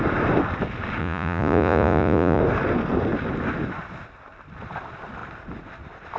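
Wind rushing over the microphone and tyre noise from an electric mountain bike riding over sand and loose rock. It gets much quieter about three and a half seconds in.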